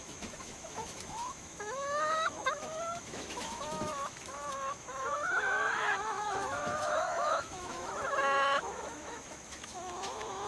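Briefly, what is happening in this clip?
A flock of hens clucking and squawking as they are let out of the coop.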